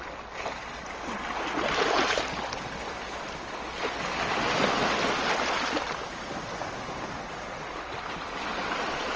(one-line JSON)
{"title": "Peníscola, Castelló, Spain - LIQUID WAVE Calm Sea, Laps, Water on Rocks, Fizzy, 0.2m", "date": "2018-08-05 17:30:00", "description": "Peníscola, SPAIN\nNatural Park of Serra d'Irta - Coves\nREC: Sony PCM-D100 ORTF", "latitude": "40.27", "longitude": "0.32", "timezone": "GMT+1"}